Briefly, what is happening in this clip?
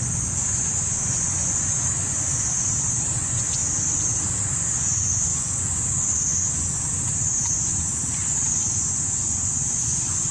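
Steady, high-pitched insect chorus, swelling and easing slowly, over a low rumble, with a few faint scattered clicks.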